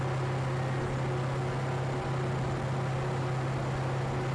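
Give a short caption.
International Harvester TD20E bulldozer's DVT800 V8 diesel running steadily.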